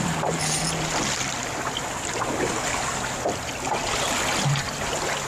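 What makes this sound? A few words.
fly reel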